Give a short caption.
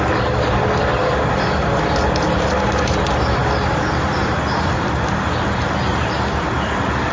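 A few brief, high chirps from small birds, most likely the feeding sparrows, over a steady low outdoor rumble.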